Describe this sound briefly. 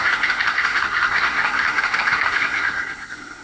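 Pop pop boat's boiler popping in a rapid, rattling rhythm as it drives the toy boat through the water.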